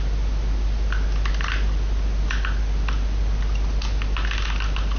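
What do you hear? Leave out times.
Computer keyboard typing in quick runs of keystrokes separated by short pauses, over a steady low hum.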